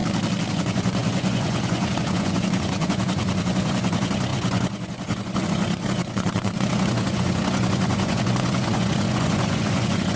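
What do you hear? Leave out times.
Top Fuel dragster's supercharged nitromethane V8 idling with a steady rumble.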